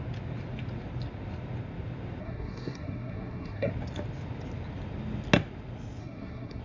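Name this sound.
mug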